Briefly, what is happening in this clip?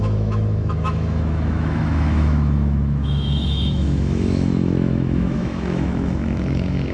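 Motorcycle engines idling steadily.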